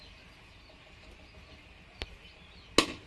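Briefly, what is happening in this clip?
A few sharp wooden knocks as turned mahogany pieces are handled.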